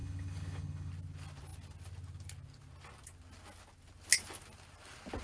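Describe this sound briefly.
Pine swag branches rustling as they are handled and fastened with a hand tool.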